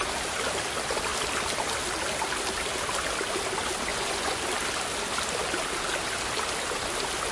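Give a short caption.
Shallow mountain stream rushing and splashing over boulders in a small cascade: a steady white-water rush with scattered small splashes.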